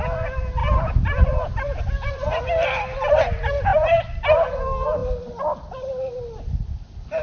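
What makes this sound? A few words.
beagle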